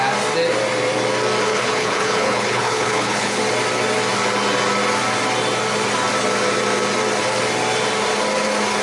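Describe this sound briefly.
Shark Lift-Away upright vacuum running on carpet with its failing motor: a steady rushing drone with a held whine over it, which the owner calls awful.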